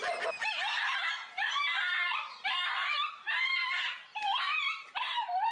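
A string of shrill, wavering cries, about one a second, each bending up and down in pitch.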